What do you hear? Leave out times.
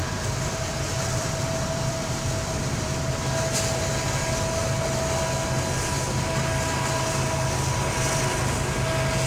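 Freight train of covered hopper cars rolling past: a steady rumble and wheel-on-rail noise.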